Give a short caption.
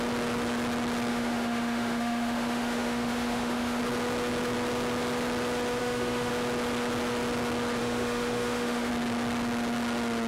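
Electric motor and propeller of a Tidewater RC seaplane, heard up close from its onboard camera in flight: a loud, steady buzzing drone over a rush of air noise.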